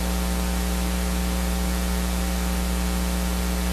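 Steady electrical mains hum in the recording or sound system: a low, unchanging buzz with a ladder of overtones.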